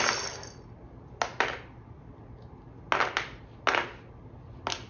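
Short plastic clicks and taps as the pieces of a Rattlesnake Jake toy game are handled at the snake's mouth, coming singly or in pairs every second or so.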